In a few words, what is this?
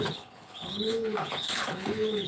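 pigeon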